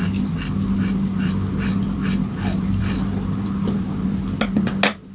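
Scissors snipping through a tied ponytail of hair, cutting straight across the ends in quick crisp snips, about four a second. The snipping stops about three seconds in, followed by a few more clicks and one sharp click near the end.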